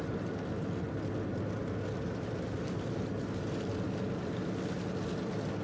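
Steady low rumble with a hiss over it, like road noise heard inside a moving car.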